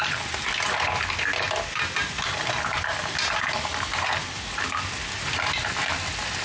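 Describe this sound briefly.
Mussel shells clattering against each other and the pan as they are stirred with a silicone spatula in sizzling garlic butter.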